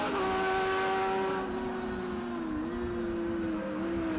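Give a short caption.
A string of sport motorcycles passing at racing speed, their engines revving high. The pitch of each rises, steps and falls as it goes by, and the bikes overlap.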